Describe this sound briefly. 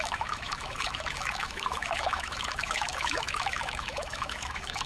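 Water trickling, faint and crackling with many tiny splashes.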